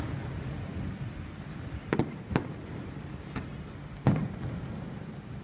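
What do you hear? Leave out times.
Aerial fireworks shells bursting: a run of deep booms and sharp cracks with a rumbling low tail between them.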